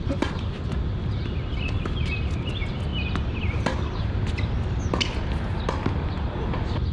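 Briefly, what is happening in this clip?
Tennis ball being struck by rackets and bouncing on the court during a rally.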